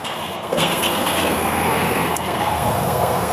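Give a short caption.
Old Coleman pressurized liquid-fuel camp stove with its fuel valve open, the gas hissing steadily at the burner during its first minute of warm-up.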